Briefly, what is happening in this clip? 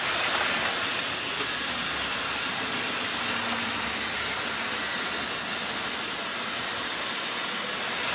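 Several Gilbert HO model steam locomotives running at once: a steady whir of small electric motors and gears, with wheels rolling on the track.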